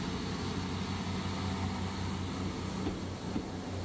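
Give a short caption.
Class 158 diesel multiple unit idling at the platform with a low engine hum.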